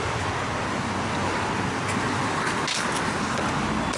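Steady street background noise with a low hum from road traffic, and a sharp click about three seconds in.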